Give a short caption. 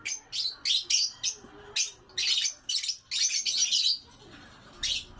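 A cage of lovebirds chirping: many short, shrill chirps coming in quick flurries, with brief lulls between them.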